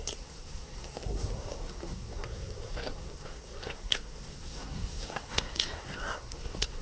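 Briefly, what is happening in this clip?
Close-miked chewing of a mouthful of chicken biryani, with sharp wet mouth clicks scattered throughout.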